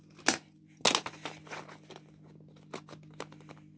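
Plastic LEGO train track pieces being handled and pressed against a baseplate: two sharp plastic clacks about half a second and a second in, then quieter scattered clicks and rustling.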